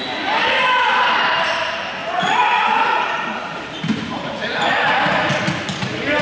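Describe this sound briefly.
Several young people's voices shouting and calling out during a running game, echoing in a large sports hall.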